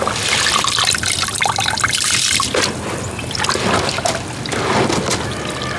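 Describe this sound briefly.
A hand stirring and scooping feed wheat soaking in water in a plastic tote: wet grain and water sloshing and trickling in irregular bursts. The wheat is being left to rot in the water like a mash.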